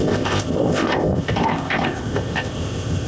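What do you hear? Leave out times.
Caterpillar 303CR mini excavator's diesel engine running steadily, with several surges of hydraulic noise and sharp metallic clanks as the boom and dozer blade move.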